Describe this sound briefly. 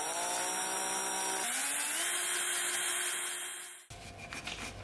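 A small power drill spinning a stirring rod in a plastic cup of two-part epoxy.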